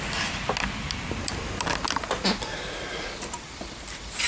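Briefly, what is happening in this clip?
Plastic model substation being handled on a cutting mat: a few light clicks and taps.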